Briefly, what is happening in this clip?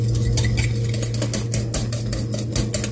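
Wire whisk beating eggs in a glass bowl.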